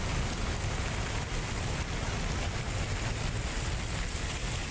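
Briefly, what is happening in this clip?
Steady loud rush of a river in monsoon flood, its swollen water flowing fast, mixed with rain and a low rumble on the microphone. The noise drops out briefly a few times.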